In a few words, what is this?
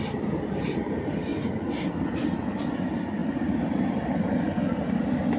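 gas torch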